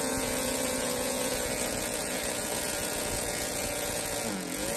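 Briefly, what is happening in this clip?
Saito FA-182T twin-cylinder four-stroke model engine, converted to spark ignition, driving an 18x6 propeller. It revs up from idle in a rising whine to full throttle and holds there steadily.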